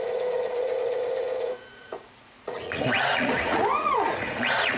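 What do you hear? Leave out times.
CNC machine's stepper-driven axes during an automatic probing cycle.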